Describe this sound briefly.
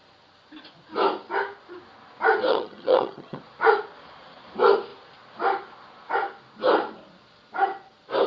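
Dogs barking repeatedly in short, irregular volleys at a person at the front door, heard through a video doorbell's microphone.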